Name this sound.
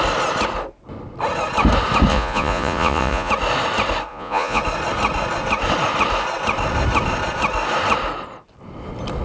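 motorcycle starter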